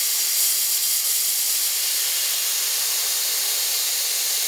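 Compressed air hissing steadily out of the open slide check valve on a Ninja HPA bottle's ASA, as the regulated air is bled off to empty the bottle.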